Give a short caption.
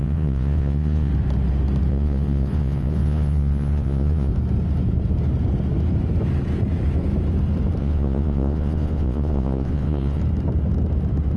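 Wind buffeting the microphone of a moving motorcycle, over a steady low rumble of engine and road. There is no pause.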